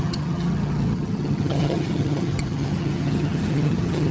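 Motor vehicle engine running in street traffic, a steady low hum, with a few light clinks of a metal spoon against a ceramic bowl.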